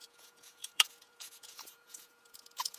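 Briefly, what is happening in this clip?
Scattered small clicks and metallic taps from machine parts being handled and fitted by hand on a Bridgeport mill head, with a hex key turning a set screw, over a faint steady hum.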